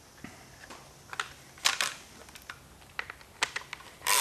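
Scattered small clicks and ticks from handling a removed plastic motorcycle license-plate bracket and its wiring with the fingers and a small tool, then a louder scraping rustle near the end.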